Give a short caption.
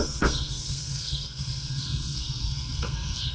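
Knuckles knocking on a door.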